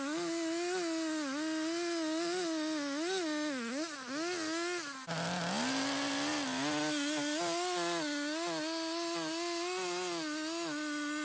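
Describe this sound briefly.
Stihl chainsaw revving up and running at full throttle while noodling a log, its full-chisel chain cutting along the grain and pulling out long strands.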